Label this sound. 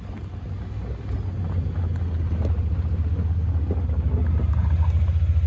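UTV engine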